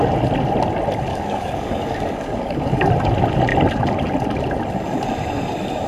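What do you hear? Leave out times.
Scuba diver breathing underwater through a regulator.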